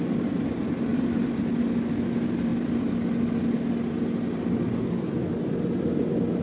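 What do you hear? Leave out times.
Refrigerator compressor running with a steady hum and a constant low tone.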